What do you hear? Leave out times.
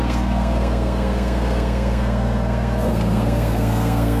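Kobelco SK17SR mini excavator's diesel engine running under load with its hydraulics working the boom and bucket while digging.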